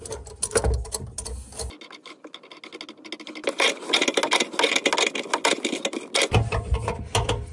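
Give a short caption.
Metal and plastic washers and a mounting nut being worked onto an RO faucet's threaded shank under a sink: irregular clicks, scrapes and rubbing.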